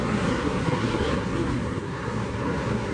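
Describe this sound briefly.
Steady road traffic noise from a busy highway.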